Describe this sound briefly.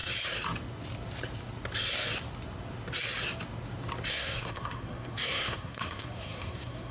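Vegetable peeler shaving the skin off a white radish (daikon).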